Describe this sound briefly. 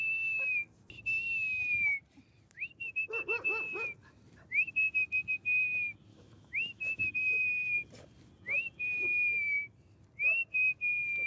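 A man whistling through pursed lips to call dogs.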